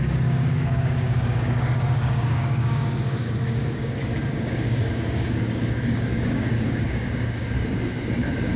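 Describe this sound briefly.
Freight train passing.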